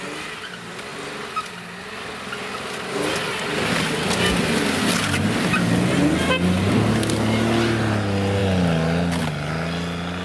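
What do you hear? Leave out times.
Toyota 4Runner's engine revving as it ploughs through deep snow, its pitch rising and falling under load.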